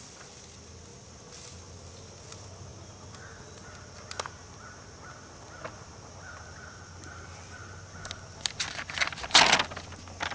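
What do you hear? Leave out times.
Insects buzzing steadily in a high band.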